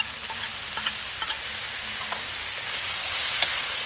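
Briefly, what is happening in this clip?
Corn kernels sizzling in a hot metal wok, with a metal spatula clicking and scraping against the pan as they are stirred.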